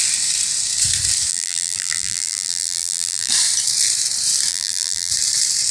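Pork shashlik on skewers and in wire grill baskets sizzling over glowing charcoal as it browns: a steady sizzle with scattered small crackles.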